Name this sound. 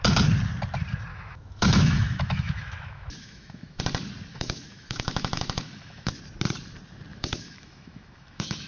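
gunfire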